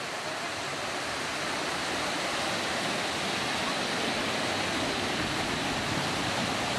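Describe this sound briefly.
Water pouring from ornamental waterfall fountains and splashing into their pools.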